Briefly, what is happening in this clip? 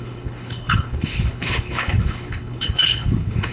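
Metal cap being worked off a glass soda bottle: a series of sharp clicks and metallic clinks.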